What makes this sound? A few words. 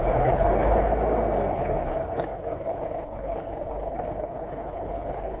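car engine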